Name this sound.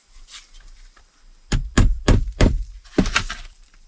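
chopping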